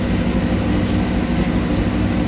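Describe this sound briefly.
A machine running with a steady low hum, with a few scattered clicks and knocks.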